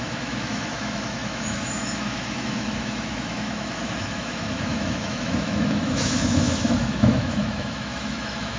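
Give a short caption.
Mercedes-Benz Econic recycling lorry's diesel engine running, its level swelling and easing several times.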